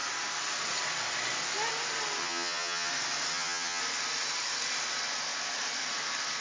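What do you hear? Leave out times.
Robot vacuum cleaner running: a steady whirring hiss with a few steady motor tones.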